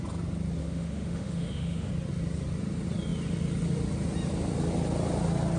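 A steady low engine hum, like a motor running at idle, growing a little louder near the end. Two faint short chirps sound about a second and a half and three seconds in.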